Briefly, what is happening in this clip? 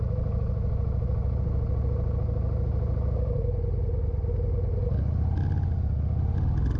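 Motorcycle engine idling steadily at a stop.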